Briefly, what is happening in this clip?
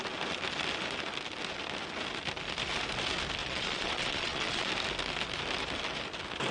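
Rain drumming steadily on the roof of a parked car, heard from inside the cabin.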